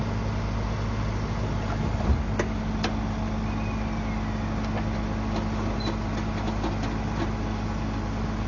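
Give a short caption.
Heavy diesel engine of earthmoving machinery running steadily.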